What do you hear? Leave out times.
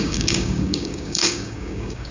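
Cooked ayam pop chicken being torn apart by hand.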